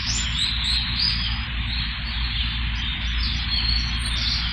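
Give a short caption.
Birds chirping in a forest, many short high calls throughout.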